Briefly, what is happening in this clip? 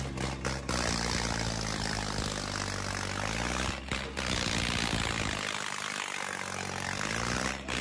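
Tractor diesel engines labouring at high revs under heavy load in a tractor tug-of-war, the engine note rising and falling a few times. A large crowd is shouting over it.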